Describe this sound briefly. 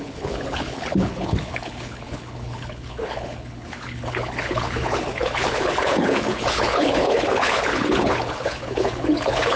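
Floodwater sloshing and trickling as someone wades across a flooded shop floor, with indistinct voices and a steady low hum underneath.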